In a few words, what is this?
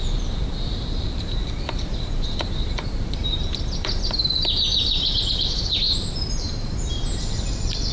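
songbird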